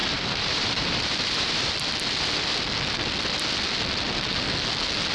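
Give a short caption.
A loud, steady rush of wind over the microphone of a small camera mounted on a radio-controlled model Cessna Corvalis in flight, with the noise of its spinning propeller mixed in.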